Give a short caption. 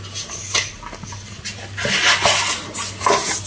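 Handling of a Xiaomi Mi Smart LED Desk Lamp Pro.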